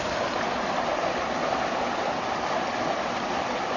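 Steady rush of creek water running over rocks.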